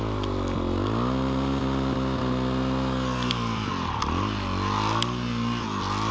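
Dirt bike engine working through deep snow, its pitch climbing, holding, then dropping back about three times as the throttle is opened and eased.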